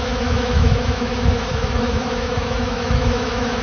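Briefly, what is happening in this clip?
Honeybees buzzing in numbers as they fly around and feed at a pollen feeder: a steady, even hum. A few sharp ticks stand out.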